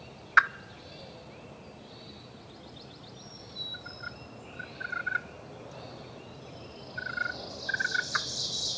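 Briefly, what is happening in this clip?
Wild turkey calling.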